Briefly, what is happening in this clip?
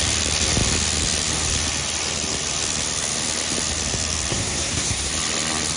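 Pressure washer blasting stripped sealer off pavers: the loud, steady hiss of the water jet striking the stone, over the steady hum of the machine running underneath.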